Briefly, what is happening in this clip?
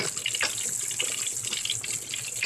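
Coated red snapper fillets deep-frying in a pot of hot oil: a steady sizzle with scattered crackling pops.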